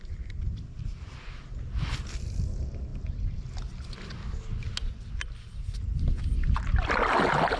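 Wind rumbling on the microphone, with scattered light clicks and knocks while a spinning reel is wound in from the kayak. Near the end, louder splashing begins as the kayak paddle starts dipping into the water.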